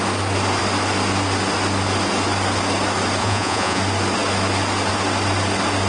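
Milk-tank refrigeration condensing unit running: a Bristol hermetic compressor gives a steady low hum that wavers slightly, over the rush of air from its condenser fan. It is pumping down after the tank has been switched off.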